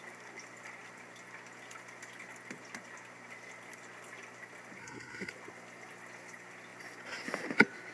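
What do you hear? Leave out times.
Steady hum and hiss with a faint watery quality, broken by a few sharp clicks and taps.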